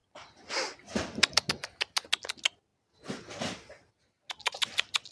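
Red squirrel chattering in two runs of rapid, sharp clicks, each lasting over a second, with soft rustling in between.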